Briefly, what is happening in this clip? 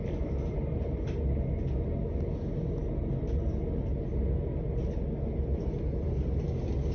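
Steady low rumble of a passenger train running along the track, heard from inside the carriage.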